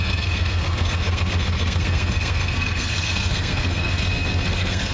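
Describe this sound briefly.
CSX freight train passing close by, the cars rumbling and clattering over the rails.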